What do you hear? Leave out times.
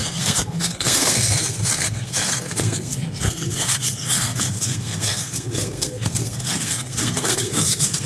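Paper strips rustling and crinkling close up as they are folded, slotted together and pulled tight by hand into a paper pinwheel, in a run of irregular small crackles.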